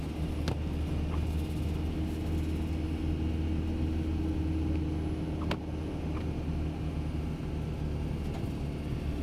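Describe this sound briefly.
Car engine and tyre noise heard from inside the cabin while driving on a snow-covered road.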